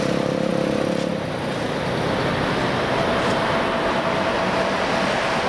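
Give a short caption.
Jet airliner noise: a steady rush from an Airbus A320neo's CFM LEAP-1A engines on final approach.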